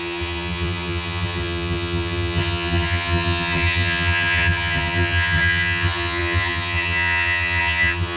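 Dremel 4000 rotary tool with a cut-off wheel running at a high, steady whine, then cutting through the weld of a steel D-ring: a grinding hiss joins in about three seconds in and the motor pitch sags a little under the load. Near the end the pitch rises again as the wheel eases off the metal.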